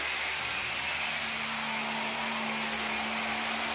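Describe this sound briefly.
Electric drill machine running steadily under load while drilling holes about a foot apart along the wall-floor joint for anti-termite chemical injection.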